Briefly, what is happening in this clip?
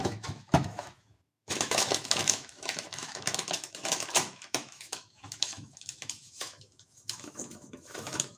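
Plastic bag of dry baking mix crinkling and rustling in bursts as it is handled and the mix is poured into a stainless-steel mixing bowl.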